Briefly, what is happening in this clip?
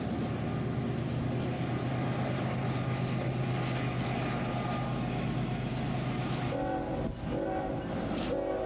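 Three Norfolk Southern diesel locomotives hauling a train, with a steady low engine drone throughout.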